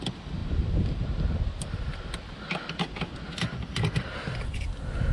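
Scattered light clicks and taps of a flathead screwdriver and fingers working at a plastic connector clip that will not release, over a low rumble.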